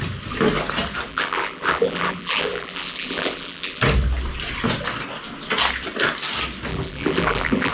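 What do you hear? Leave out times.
Irregular scraping and knocking of hand work with tools, with a few heavier low thumps.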